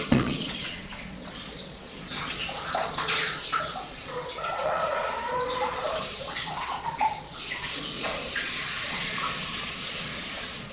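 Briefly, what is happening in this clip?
Water spraying from a handheld shower head and splashing in shallow bath water, with many small irregular splashes.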